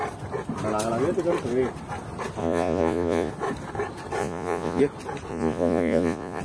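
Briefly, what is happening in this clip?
Saint Bernard panting while walking on a leash, with a person's voice talking in short stretches over it.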